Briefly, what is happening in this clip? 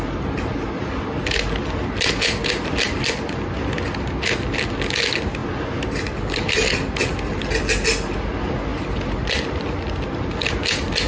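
3x3 puzzle cube being turned fast by hand: bursts of quick plastic clicks and clacks as the layers snap round, separated by short pauses.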